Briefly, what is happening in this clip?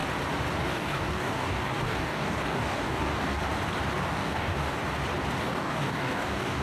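Steady rain falling, an even hiss of drops.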